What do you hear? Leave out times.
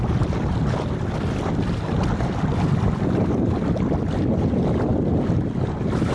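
Wind buffeting the microphone over water rushing and splashing along the hull of a Yamaha 25 MkII sailboat under way in a good breeze.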